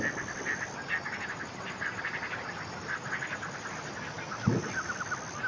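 Wetland animal chorus: many short, rapid chirping calls, with a steady high whine over them and a brief low thud about four and a half seconds in.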